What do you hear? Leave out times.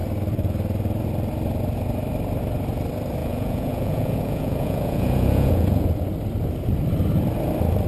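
Onboard sound of an adventure motorcycle's engine riding a dirt track, the revs rising and falling as the rider works the throttle.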